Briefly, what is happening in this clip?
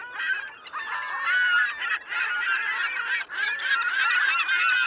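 A flock of geese honking, many short calls overlapping into a continuous chorus.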